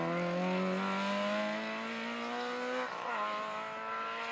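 Rally car engine accelerating hard away, its pitch climbing through a gear, then an upshift about three seconds in and the engine pulling again. It fades as the car drives off.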